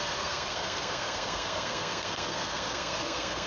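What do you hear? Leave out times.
Steady rush of a muddy river in flood, the wadi running again after heavy rain.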